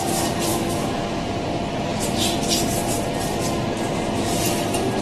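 Pastry brush spreading melted ghee over a sheet of phyllo: soft, papery swishes in a few clusters of strokes, over a low steady room hum.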